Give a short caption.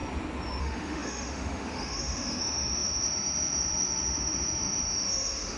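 Madrid Metro Serie 2000 electric train running into an underground station over a steady low rumble, with a high-pitched metallic squeal from its running gear.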